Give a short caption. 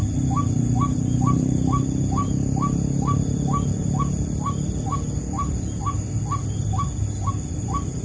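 White-breasted waterhen (ruak-ruak) calls.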